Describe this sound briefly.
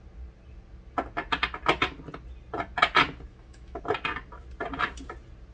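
Tarot cards being shuffled and handled by hand.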